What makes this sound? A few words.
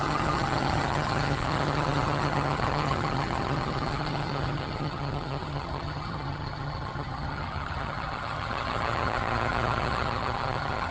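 tractor engine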